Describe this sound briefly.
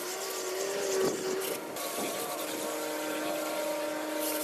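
Garden hose spray nozzle jetting water onto a car to rinse off soap, a steady spray hiss.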